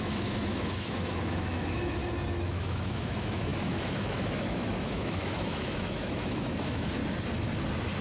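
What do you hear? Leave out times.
Freight train passing close by.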